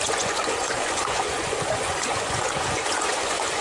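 A black plastic gold pan being worked under river water: a steady trickling, swishing wash with scattered small irregular clicks of gravel shifting in the pan as the material is washed down toward the gold.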